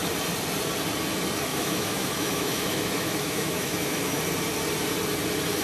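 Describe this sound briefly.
Sawmill band saw running and cutting lengthwise through a cempedak log, a loud, steady machine noise with a steady hum.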